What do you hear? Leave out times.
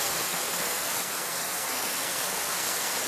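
Waterfall water rushing and splashing down a rocky cascade close to the microphone: a loud, steady rush.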